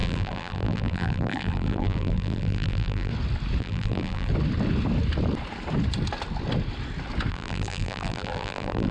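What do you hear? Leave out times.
Trek Fuel EX 8 full-suspension mountain bike riding a rough dirt trail: a steady rumble of tyres and wind on the microphone, with frequent short clicks and rattles from the bike.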